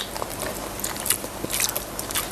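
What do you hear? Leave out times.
Spicy chicken feet being bitten and chewed, with wet mouth sounds and frequent sharp crackling clicks as skin and cartilage are pulled from the small bones.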